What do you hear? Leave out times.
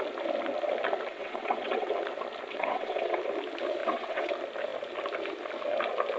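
Rice and water boiling in an open pot, a faint steady bubbling full of small pops, as the last of the water cooks off before the rice is left to steam.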